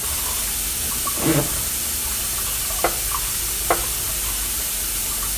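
Air-operated vacuum oil extractor pulling the last of the engine oil up the dipstick tube into its tank, making a steady hissing, sputtering noise. This is air being drawn in with the oil as the vacuum drops: the sign that the oil pan is just about empty.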